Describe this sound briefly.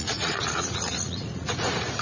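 Lumps of dry, gritty red dirt crumbled by hand, the crumbs pattering and splashing into a basin of water in irregular bursts, over a faint steady low hum.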